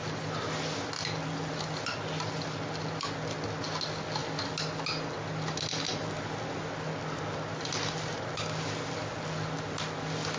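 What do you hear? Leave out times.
Thread being pulled taut and hooked around the small nails of a string art board, giving faint irregular ticks and clicks over a steady low hum.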